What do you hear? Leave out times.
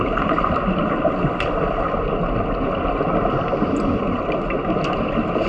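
Steady rushing water noise picked up underwater in the pool during an underwater rugby match, with scattered faint clicks and knocks.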